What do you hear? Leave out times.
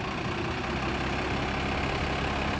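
Engine of a vintage Routemaster double-decker bus running as it drives past.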